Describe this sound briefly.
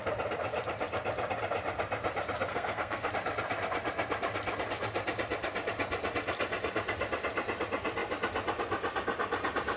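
Steam locomotive approaching under power, its exhaust beat coming as a fast, steady rhythm of chuffs that grows steadily louder.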